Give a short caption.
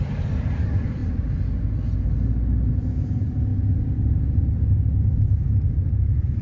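A car driving, heard from inside the cabin: a steady low rumble of engine and tyres on the road.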